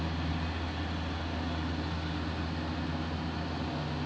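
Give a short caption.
Machinery running with a steady low hum.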